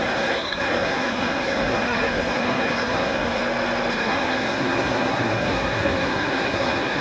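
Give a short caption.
Grizzly G4003G metal lathe running steadily, its motor and geared headstock humming with several steady tones, while a carbide insert tool takes a turning cut on rusty steel sucker rod.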